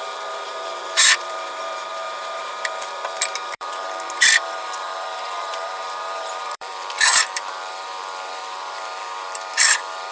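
A small paint roller working clear sealer onto a concrete countertop: four short wet swishes, roughly every three seconds, over a steady background hum.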